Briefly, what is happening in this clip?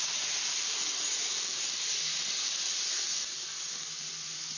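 N-gauge model trains running on TOMIX double-track cant rail: a steady hiss of wheels and motors on the track over a low hum.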